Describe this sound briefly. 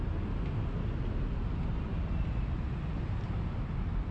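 Road traffic on a busy city road: a steady, noisy rumble of passing cars, vans and motorcycles.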